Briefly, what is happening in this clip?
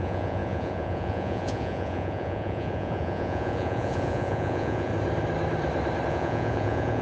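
Steady in-cab drone of a Volvo truck's diesel engine running while the truck creeps in slow traffic, under a constant hiss from heavy rain and wet road.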